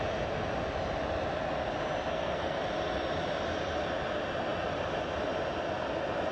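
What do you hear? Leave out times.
Jet engines of a taxiing Ryanair Boeing 737-800 running steadily, a continuous whine over a broad rush.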